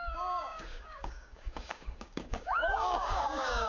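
High-pitched shrieking and laughing voices of teenagers. A loud, sustained shriek comes in the last second or so as a girl is hit by the ball.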